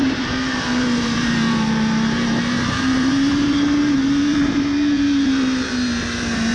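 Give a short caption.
Motorcycle engine running while riding, its revs rising and falling with the throttle.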